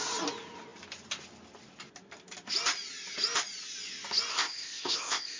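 Cordless DeWalt nail gun driving nails: a series of sharp clacks about once a second from about halfway in, each with a brief falling whine. A power tool's whine falls away and fades out in the first second.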